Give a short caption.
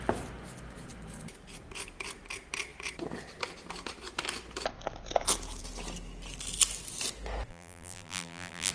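Rag and paper rubbing and scraping over disassembled cast-iron vise parts, with irregular sharp clicks and knocks of the metal parts being handled.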